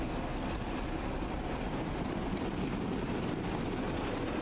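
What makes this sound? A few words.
diesel locomotive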